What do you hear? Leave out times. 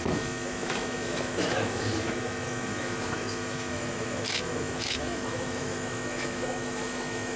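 Steady electrical mains hum from the public-address system.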